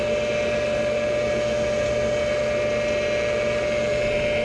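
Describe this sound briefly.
Tool and cutter grinder running with a steady whine as its wheel grinds the teeth of a milling cutter mounted on the arbor.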